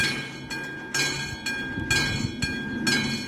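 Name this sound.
crossing bell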